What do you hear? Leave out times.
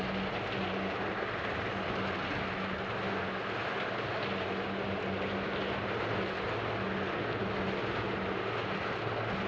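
Heavy tipper truck's diesel engine pulling hard and steadily, loaded, up a steep haul road.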